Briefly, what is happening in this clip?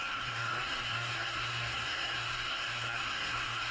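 Studer S33 CNC cylindrical grinder's wheel grinding the face of a gear under flood coolant: a steady whirring hiss over a low hum that pulses evenly as the gear turns.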